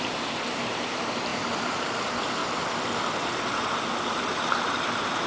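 Water splashing steadily into a swimming pool, an even rushing that grows a little louder and brighter about one and a half seconds in.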